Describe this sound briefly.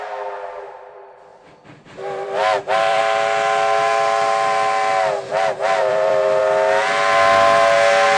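Narrow-gauge steam locomotive's chord whistle.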